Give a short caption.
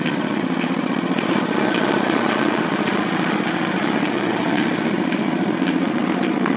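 Engine of a home-made articulated dump truck running at a steady pitch during a test run.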